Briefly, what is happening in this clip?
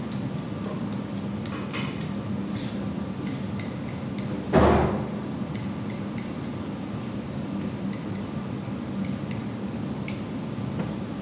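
Cleaver chopping carrots on a wooden cutting board.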